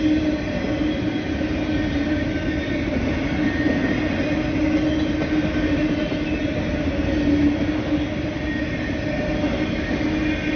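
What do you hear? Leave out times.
Freight train of enclosed autorack cars rolling past close by: a steady rumble of steel wheels on rail with a constant hum and fainter higher whining tones from the wheels.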